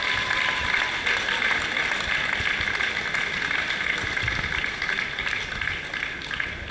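Crowd applauding, a dense patter of many hands clapping that fades toward the end.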